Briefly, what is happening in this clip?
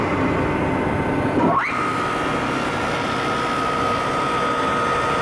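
Peddinghaus TDK 1000/3G three-spindle beam drill line running under power: a steady machine whine made of several held tones.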